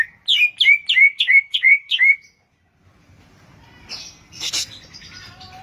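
Green leafbird (cucak ijo) singing a quick run of about seven repeated chirping notes, each a short hooked whistle, then after a pause a brief harsh noise.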